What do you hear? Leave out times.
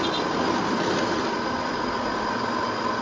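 Drill press running steadily with a motor hum and whine while its bit is fed into a white plastic block clamped in a machine vise.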